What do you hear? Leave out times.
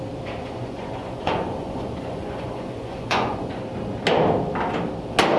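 The skinned steel door of a Ford Model A roadster being swung shut against its latch catch again and again to test whether it latches, giving a string of sharp metallic clanks at uneven intervals, each with a short ring.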